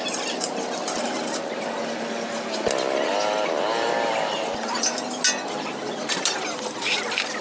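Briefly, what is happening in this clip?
Scattered light clinks and rattles of a stainless steel mesh grill brazier's panels and parts being handled and fitted together.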